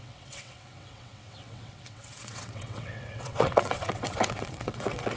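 Black plastic grow pot full of soil crinkling, creaking and knocking as it is handled and tipped over a bin, with rustling that turns into louder clattering from about three and a half seconds in.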